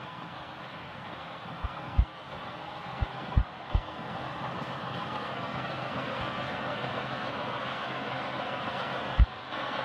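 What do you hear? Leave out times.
John Deere 6140R tractor's diesel engine idling steadily, with about a dozen short, sharp low thumps scattered through.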